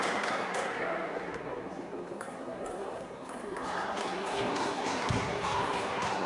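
Table tennis rally: the celluloid ball clicking sharply off bats and table in quick succession, with voices murmuring in the background.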